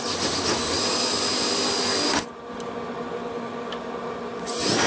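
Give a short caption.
Hercules power drill boring through 1½-inch PVC pipe held in a vise.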